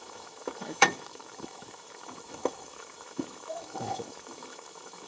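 Beef in sauce simmering in an aluminium pot while the sauce reduces, with a low bubbling and scattered small ticks. A wooden spoon knocks once against the pot about a second in.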